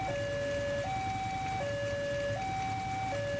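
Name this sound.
level crossing alarm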